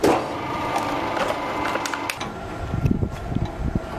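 TOPDA PC250 plastic crusher running with a steady hum, with a loud knock just after the start and scattered sharp cracks, clicks and low knocks.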